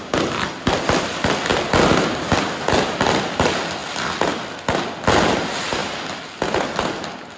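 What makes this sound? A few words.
fireworks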